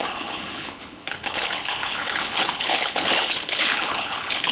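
Cardboard and paper packaging rustling and crinkling as items are pulled out of a small product box, a rapid run of small irregular crackles that starts about a second in.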